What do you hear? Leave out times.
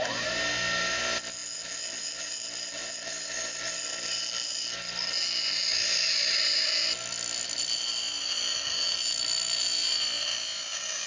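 Bench grinder running, its abrasive wheel grinding a flattened steel rebar blank down to shape: a steady motor hum under a loud high hiss of steel on the stone.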